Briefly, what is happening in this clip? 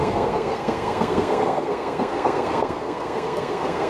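Blue sleeper-class passenger coaches of an Indian Railways express rolling past at speed: a steady, loud run of wheel-on-rail noise and coach rattle.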